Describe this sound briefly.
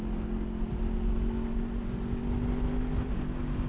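Motorcycle engine running under way, with wind rumble on the microphone.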